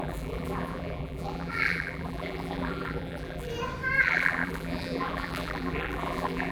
MOS BURGER, Jungli City - Child with mom
Child with mom, In the fast food inside, voice conversation, Sony PCM D50 + Soundman OKM II
Taoyuan County, Taiwan, 16 September 2013